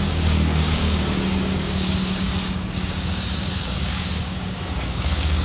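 Two-stroke engine of a backpack leaf blower idling steadily, an even low hum.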